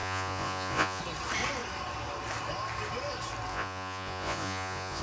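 A quiet room with a low hum and a few faint, sharp clicks, one about half a second in and two more later, from a lidded plastic drink cup being handled.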